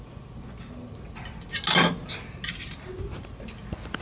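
A small plastic stemmed drinking cup set down on a table: one brief clack about two seconds in, over quiet room tone, with a few faint small handling noises after it.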